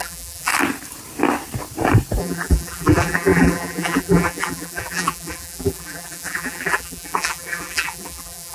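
Eating sounds: irregular chewing and crunching of rice and curry. Fingers mixing food on a steel plate make short scattered clicks throughout.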